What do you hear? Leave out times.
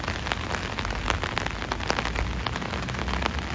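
Steady rain falling, with many individual drops ticking sharply close to the microphone over a low steady rumble.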